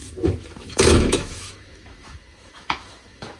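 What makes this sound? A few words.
panel door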